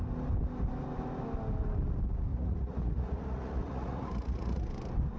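Honda NSX's mid-mounted V6 heard from inside the cabin, driven hard on track, its pitch rising and falling as it accelerates and lifts through the corners, over heavy road and tyre rumble.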